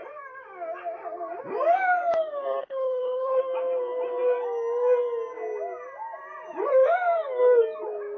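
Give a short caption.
A husky howling along with a pack of wolves howling on a television: several long howls rising and falling at once at different pitches.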